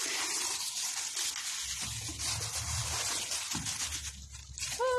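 Rustling and tearing of white packaging as a parcel is unwrapped by hand. Near the end comes a short hummed "mm" from a voice.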